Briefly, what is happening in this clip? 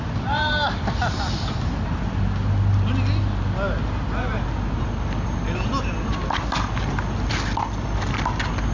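A small rubber handball being played on an outdoor one-wall court.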